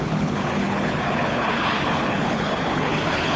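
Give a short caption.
Jet airliner with two rear-mounted engines, gear down on landing approach, passing low overhead: a loud, steady jet rumble.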